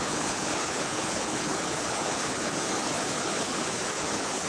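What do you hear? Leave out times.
Steady rush of airflow over the microphone of a camera aboard a Bixler foam RC plane in flight, with a faint steady whine from its electric pusher motor and propeller.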